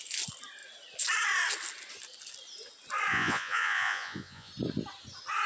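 Crow cawing: several harsh caws spread a second or two apart.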